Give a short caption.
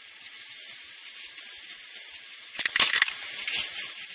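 Marker pens scratching and rubbing on paper.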